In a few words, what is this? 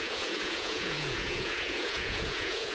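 scraping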